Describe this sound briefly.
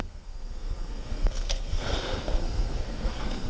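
Steady low rumble of background noise on a home voice recording.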